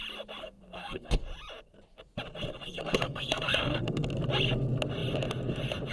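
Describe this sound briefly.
Scooter rolling over concrete and tarmac.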